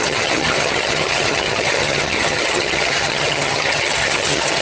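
Shallow creek flowing over rocks, a steady, even babble of running water.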